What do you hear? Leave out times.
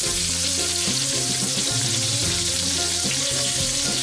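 Chopped carrot, onion and celeriac sizzling in hot fat in a stainless steel pot, steady throughout, while a spoon stirs them.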